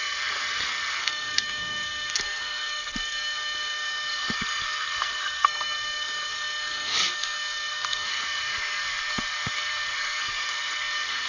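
Light handling of small drone parts in plastic bags: a few small clicks and one brief rustle about seven seconds in, over a steady background hiss.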